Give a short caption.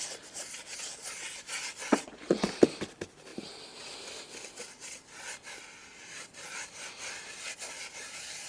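Paintbrush scrubbing rust converter onto the inside of a brake drum: a repeated bristly rubbing.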